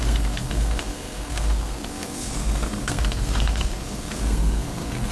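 Typing on a computer keyboard: scattered, uneven keystroke clicks over a steady low hum.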